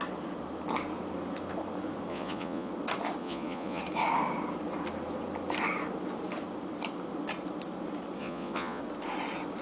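A baby eating: scattered mouth clicks and smacks, with a couple of short squeaky baby sounds around the middle.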